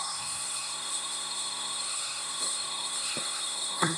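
Electric chainsaw-chain sharpener's grinding-wheel motor running with a steady high whine. A short knock about four seconds in.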